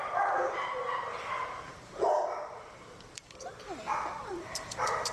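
Dogs in shelter kennels barking and yipping, a run of short barks of half a second to a second each, with a few sharp clicks in the second half.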